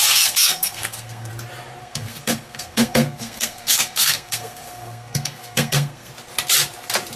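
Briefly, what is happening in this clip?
Scattered clicks, taps and brief scraping rubs of hand work at a wall: a cordless drill and plastic wall anchors being handled and fitted. The drill motor is not run.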